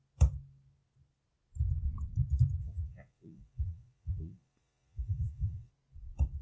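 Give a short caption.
Typing on a computer keyboard: quick runs of muffled keystrokes in several bursts.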